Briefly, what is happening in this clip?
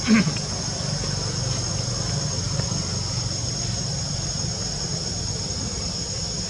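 Steady high-pitched insect chorus from the forest undergrowth over a low steady rumble.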